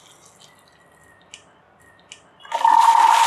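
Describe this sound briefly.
Whole shallots, curry leaves and dried red chillies frying in hot oil with tempering spices in a pan.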